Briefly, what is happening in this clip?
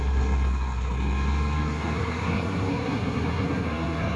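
Heavily loaded diesel cargo truck grinding slowly up a steep grade at low revs, its engine running steadily and growing louder as it comes near.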